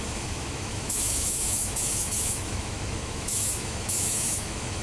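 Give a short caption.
Paint spray gun hissing as it sprays a car panel.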